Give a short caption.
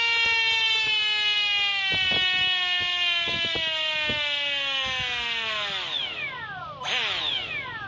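Electric ducted-fan motor of an RC F-16 model jet whining under a thrust test.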